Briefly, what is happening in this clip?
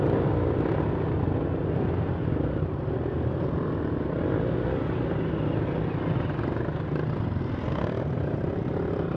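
Honda CRF230 dirt bikes' single-cylinder four-stroke engines running, heard close up from the rider's own motorcycle, as a steady loud rumble mixed with other bikes around it.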